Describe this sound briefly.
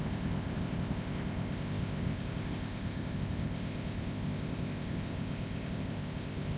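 Light seaplane's engine and propeller running steadily in cruise flight, an unchanging drone heard from inside the cabin.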